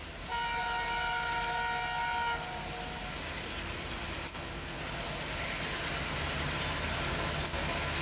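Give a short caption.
Twin ALCO WDM-3A diesel locomotives approaching, the low chugging of their 16-cylinder engines growing steadily louder.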